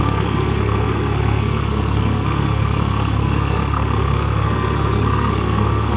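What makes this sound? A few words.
tractor engine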